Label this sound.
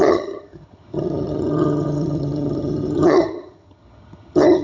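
dog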